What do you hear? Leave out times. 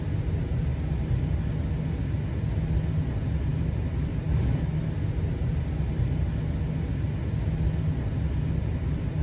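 Steady low rumble in the cockpit of an Airbus A320 taxiing on the apron, even in level throughout.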